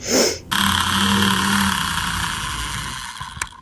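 A short puff of breathy noise, then a steady hiss lasting about three seconds that slowly fades, with a single click near the end.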